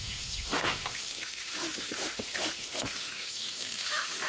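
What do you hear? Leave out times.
A rooster crowing.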